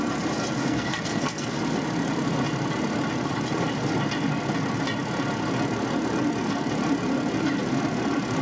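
Motorized rail trolley's engine running with a steady drone as the trolley travels along the rails.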